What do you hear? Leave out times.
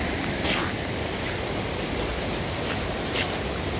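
Muddy floodwater rushing across a road and yard, a steady hiss of flowing water.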